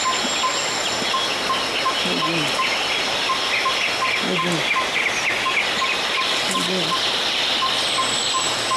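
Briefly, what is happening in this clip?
Rainforest ambience.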